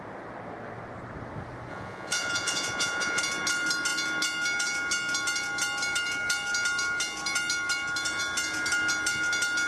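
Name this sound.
crossing bell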